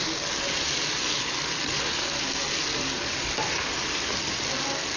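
Boiled chickpeas sizzling in hot oil and masala in a pan as they are stirred with a wooden spatula: a steady frying hiss, with a couple of light knocks about two and three and a half seconds in.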